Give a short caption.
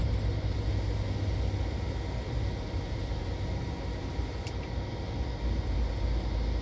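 Mercedes-Benz OH-series bus on the move, a steady low engine and road rumble with no change in pace, and a few faint clicks and rattles over it.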